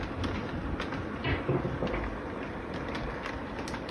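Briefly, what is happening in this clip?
Toy electric train rolling around a tabletop track: faint, irregular clicking and rattling of its wheels and cars on the rails.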